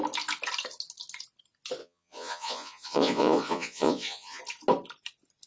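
Hands squelching and sloshing whole chickens around in a large pot of liquid marinade, in irregular wet bursts with a short lull partway through.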